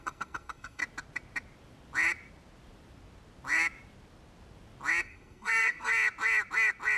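Acrylic double-reed duck call (Fearless Calls Marsh Boss) blown to quack like a duck: a quick run of short soft notes first, then three single drawn-out quacks about a second and a half apart, then a loud series of about a dozen quacks that get quieter and come faster as it tails off near the end.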